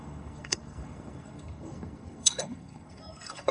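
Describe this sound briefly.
Metal hand tools clinking and tapping as a wheel is unbolted from an electric wheelchair.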